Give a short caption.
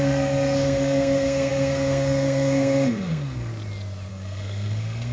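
FMS Pitts model biplane's electric motor and propeller running at a steady high pitch.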